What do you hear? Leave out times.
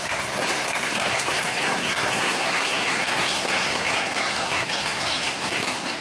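A hall full of schoolchildren applauding.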